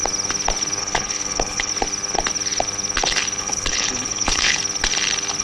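Footsteps, about two a second, walking across outdoor ground, over the steady high chirping of crickets.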